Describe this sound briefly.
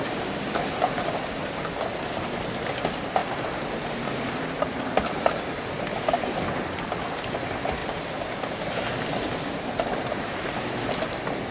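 Busy chess playing-hall ambience: a steady murmur with frequent irregular sharp clacks, typical of pieces being set down and clock buttons being hit at nearby blitz boards.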